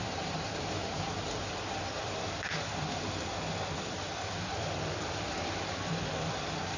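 Balls of rice and urad dal batter deep-frying in hot oil in a steel kadai: a steady crackling sizzle, with one sharp click about two and a half seconds in.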